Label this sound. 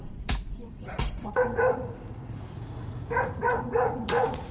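chicken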